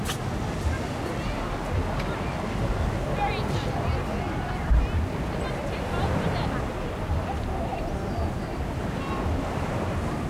Ambient sounds of sea and people and amusements at Herne Bay, Kent, UK in the last week of July 2021. Things were probably a little quieter than usual because of coronavirus even if the official lockdown ended a week or so earlier.
ambient, field-recording, Herne-Bay, Kent, seaside